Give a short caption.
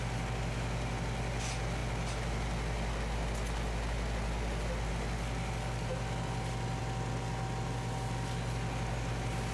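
Heat pump outdoor unit running in cooling mode.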